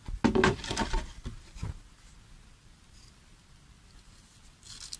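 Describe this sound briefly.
Handling noise.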